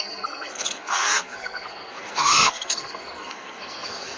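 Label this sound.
barn owl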